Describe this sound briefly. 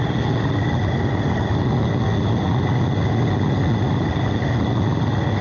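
High-velocity diesel burner firing into a small homemade foundry: a loud, steady rush of flame and compressed air, with a thin steady high whistle above it.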